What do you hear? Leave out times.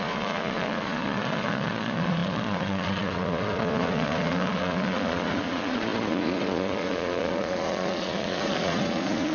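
Several pickup-truck race engines running together as the pack laps the oval, their engine notes rising and falling as the trucks accelerate and lift through the turns.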